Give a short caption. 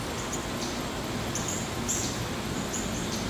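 Eastern bluebird bathing in a birdbath.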